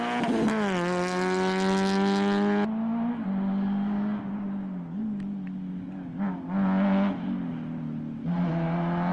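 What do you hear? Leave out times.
Engines of small hatchback rally cars, among them a Citroën Saxo and a Renault Clio, revving hard as they pass one after another, the pitch climbing and dropping with each gear change and lift-off. Past the two-thirds mark it falls to a quieter, more distant car.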